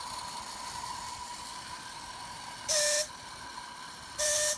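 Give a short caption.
Remote-controlled steam whistle on a garden-railway locomotive blowing a series of short and long blasts, each a pitched tone with a hiss of steam.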